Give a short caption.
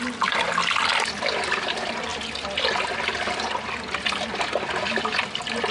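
Water running and splashing unevenly, as when something is rinsed or washed by hand.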